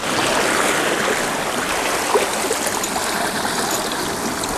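Seawater sloshing and washing around jetty rocks, a steady wash.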